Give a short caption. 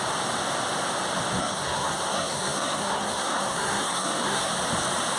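Heavy rain of big, fat drops falling steadily on trees and tiled rooftops.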